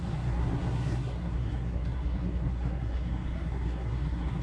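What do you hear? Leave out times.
Detroit Diesel Series 60 12.7-litre engine of a Freightliner Classic XL running at a steady low speed, heard from the cab.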